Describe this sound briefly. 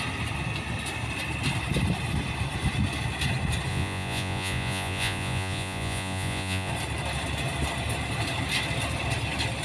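New Holland 1545 combine harvester running steadily as it cuts rice.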